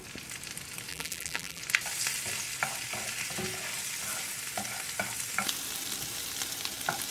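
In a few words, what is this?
frying, knife chopping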